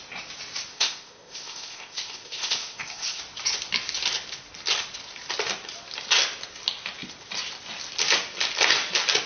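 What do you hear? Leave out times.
A puppy tearing and chewing a sheet of glossy paper: fast irregular rustling, crinkling and ripping.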